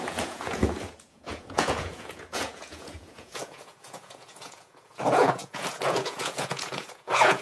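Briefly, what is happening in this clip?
Clear plastic IKEA PÄRKLA storage case rustling and crinkling as a duvet is pushed and pressed down into it, with soft thunks, in irregular bursts with short pauses.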